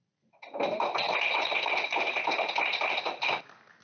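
Applause: about three seconds of hands clapping, starting about half a second in and dying away near the end.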